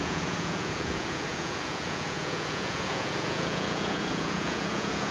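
Steady hum of a 2003 Honda CR-V's 2.0-litre engine idling, with an even rush of air noise, heard inside the cabin.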